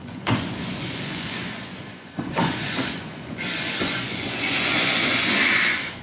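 Narrow-gauge steam locomotive moving slowly with its cylinder drain cocks open, blowing off steam in a series of loud hisses. The longest hiss lasts over two seconds, about halfway through.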